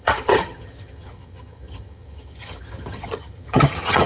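A plastic deli-meat package crinkling and clicking as it is handled and thin ham slices are pulled out: two sharp crackles about half a second in, a few faint ticks, then a louder run of rustling near the end.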